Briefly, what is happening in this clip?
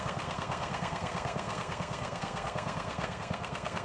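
Small engine of a two-wheel walk-behind tractor with a sulky seat and front rotary mower deck, running steadily as the machine is ridden off across the grass.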